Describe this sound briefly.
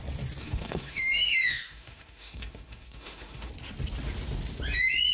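A bunch of keys jangling and clicking in a door lock as the door is unlocked and opened.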